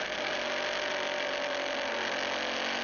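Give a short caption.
Motorcycle engine running at a steady road speed, its note holding nearly even and sinking slowly over the stretch, under a loud rush of wind noise.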